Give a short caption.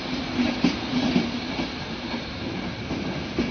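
Passenger coaches of an electric-hauled train rolling past close by, their wheels clattering over the rail joints in pairs of sharp clicks over a steady rumble.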